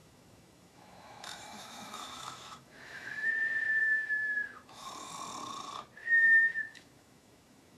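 A person whistling two steady high notes, one long note of nearly two seconds and then a short one, with airy breath sounds before each.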